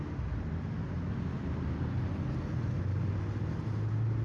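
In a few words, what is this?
traffic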